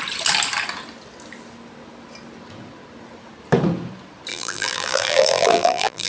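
Orange juice poured from a glass jug into a bowl, splashing, then after a pause and a short knock, poured back into the glass jug in a longer stream: mixing the juice by pouring it between vessels.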